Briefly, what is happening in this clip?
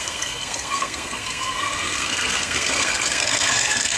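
Traxxas Stampede 2WD RC monster truck driving.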